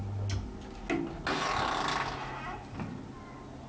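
Traction elevator's steady running hum cuts off about a second in as the car stops, followed by a few sharp clicks and a rushing slide about a second long, typical of the car doors opening.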